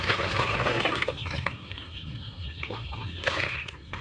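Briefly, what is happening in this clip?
A flock of young kampung chicks peeping continuously.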